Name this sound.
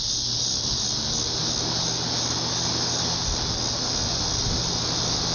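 box fan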